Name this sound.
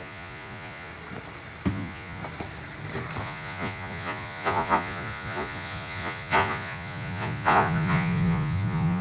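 frying food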